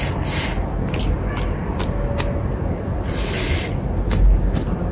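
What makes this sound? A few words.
spray can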